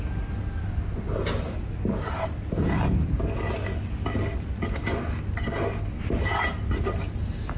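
Wooden spatula scraping a thick, sticky jaggery-and-puttu mixture out of a nonstick pan into a steel plate. It makes quiet, repeated scraping strokes, about two a second, starting about a second in.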